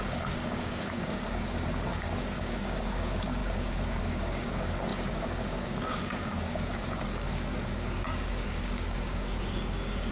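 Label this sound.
simmering curry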